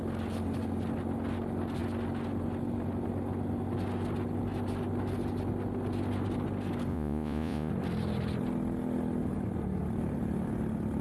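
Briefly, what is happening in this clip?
Briggs & Stratton LO206 single-cylinder four-stroke kart engine running hard on track, heard from on board.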